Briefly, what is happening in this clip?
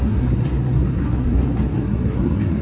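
Steady low rumble of a vehicle in motion.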